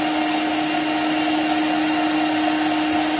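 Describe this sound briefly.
Electric meat grinder's motor running with a steady, even hum while it grinds tomatoes through the cutting plate.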